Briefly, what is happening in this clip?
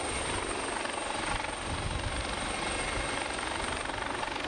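AgustaWestland AW139 helicopter flying low and close: a steady, loud rush of main-rotor noise with a thin high whine from its twin turboshaft engines running through it.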